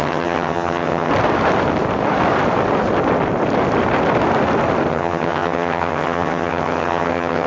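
Strong tropical-storm wind buffeting the microphone in a loud, steady rush, with heavy surf breaking underneath.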